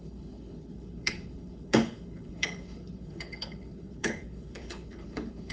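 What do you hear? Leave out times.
Scattered clinks and knocks of glassware set down on the stainless steel drip tray of an espresso machine, with clicks of its buttons being pressed, over a low steady hum.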